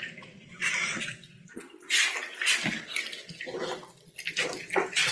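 A litter of 4-week-old collie puppies eating together from a shared pan: a quick, irregular run of wet smacking and slurping sounds with small clicks.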